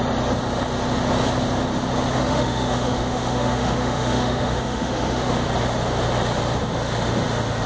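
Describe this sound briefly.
Case IH SPX4430 self-propelled crop sprayer's engine running steadily under load as it drives through the field spraying, over a constant hiss.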